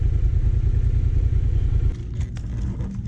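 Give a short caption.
Motorcycle engine idling, heard close from the rider's seat.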